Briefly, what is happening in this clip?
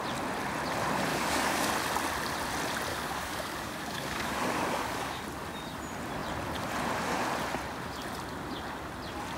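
Gentle sea waves washing in and lapping against a rocky shore.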